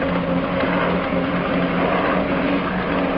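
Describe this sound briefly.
Electric mobility scooter's drive motor and gearbox humming steadily while riding, with a few steady tones over the rolling noise of its tyres on pavement.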